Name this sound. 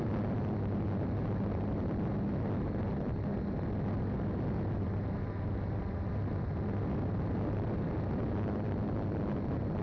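drone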